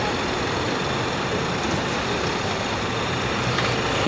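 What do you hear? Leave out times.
Street traffic noise with a car moving past close by.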